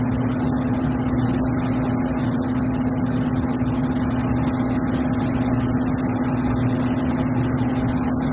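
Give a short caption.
A steady, unchanging low hum with a faint hiss above it.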